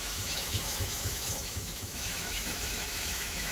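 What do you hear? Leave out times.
Steady hiss of water spraying from the hand-held nozzle of a self-service dog-wash tub onto a wet dog's coat, with plain rinse water running.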